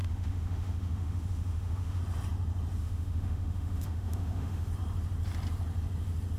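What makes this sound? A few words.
engine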